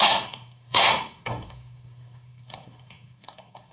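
Plastic cover plate of a combined light switch and outlet being pressed onto its frame: two sharp snaps about a second apart as it clicks into place, then a few faint clicks.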